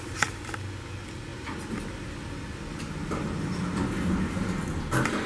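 Otis hydraulic elevator cab door closing with a few light clicks, then, about three seconds in, a low steady hum grows as the hydraulic pump starts and the car begins to rise.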